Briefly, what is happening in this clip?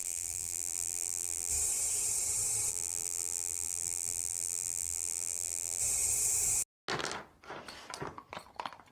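A puppy's short yips and barks.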